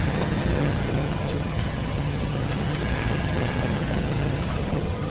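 Engine running steadily with a deep rumble, and a faint whine that rises and falls in pitch near the start and again about two and a half seconds in.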